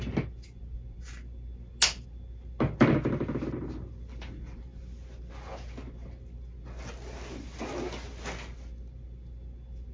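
Ribbon being handled: one sharp click about two seconds in, then rustling of the ribbon, with a second stretch of rustling near the end.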